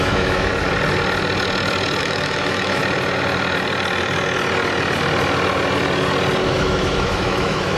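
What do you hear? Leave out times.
MD 530F helicopter's Rolls-Royce 250 turboshaft engine and five-bladed main rotor running steadily in a hover, with a steady turbine whine and a whoosh that sweeps up and down as the helicopter shifts position.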